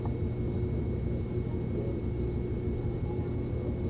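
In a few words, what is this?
background hum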